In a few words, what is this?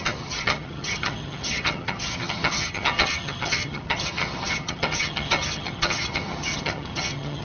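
ratchet wrench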